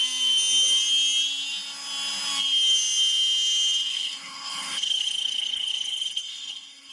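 High-Z CNC-STEP router's spindle running with a steady high whine while the cutter mills a block of wood, dipping in level twice and fading out near the end.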